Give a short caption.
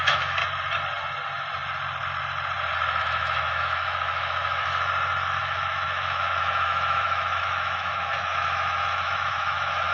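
Ford 4610 tractor's diesel engine running steadily under load as it pulls a heavily overloaded trolley.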